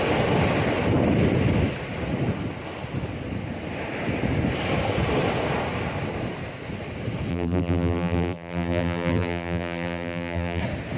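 Surf on a sandy beach: small waves breaking and washing up the sand, swelling louder every few seconds and then easing.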